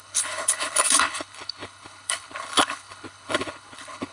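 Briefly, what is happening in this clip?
Small handling sounds of a steel hex nut and a pen being moved on a metal plate: sparse light clicks and taps, with three short scratchy scrapes spread through.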